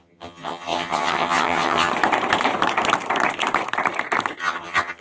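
A roomful of people applauding, starting about half a second in and dying away near the end.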